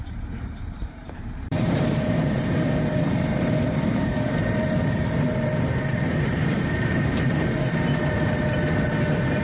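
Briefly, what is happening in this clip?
New Holland small square baler and its tractor running at close range: a loud, steady mechanical din from the pickup and feeder working alfalfa.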